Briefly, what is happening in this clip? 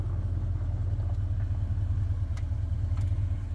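1976 Ford Bronco's V8 idling.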